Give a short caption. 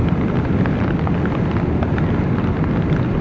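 River ice drift: broken ice floes moving downstream on the current, a steady rushing, rumbling noise of ice and water with faint scattered clicks and crackles.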